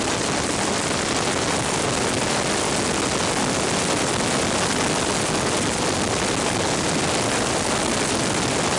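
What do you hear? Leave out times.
Loud, steady roar of a vehicle moving at speed: engine and wind noise blended into one even rush, with no clear engine pitch.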